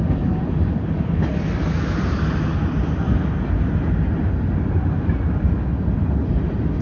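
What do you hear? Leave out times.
CSX mixed manifest freight train of covered hoppers and boxcars rolling past, a steady low rumble.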